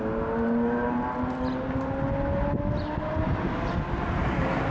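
A car engine accelerating, its pitch climbing steadily, over wind rumble on the microphone.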